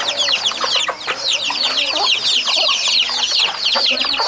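A cage of young chicks peeping nonstop, many quick high chirps overlapping. It cuts off abruptly near the end and a steady low hum takes over.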